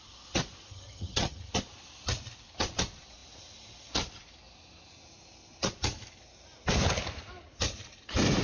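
Handheld Roman candle firing: about a dozen sharp pops at uneven intervals, then two louder, longer blasts near the end that each die away over about a second.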